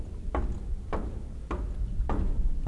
unfortuntely still not visible onthis google map, the laké has changed a lot. the water is now much higher and there is a promenade around the whole lake including several plattforms for boats. here I am walking on one of it coming from the stone floored lake side path.
soundmap d - social ambiences and topographic field recordings